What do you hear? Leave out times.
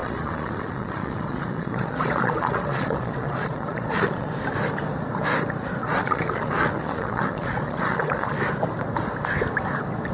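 Golden retrievers wading and swimming through a shallow river, water splashing again and again over the steady rush of the current, loudest when a dog passes close by.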